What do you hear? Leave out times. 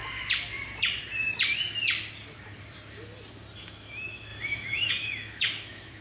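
Forest ambience: birds repeating short chirping phrases over a steady high-pitched insect drone.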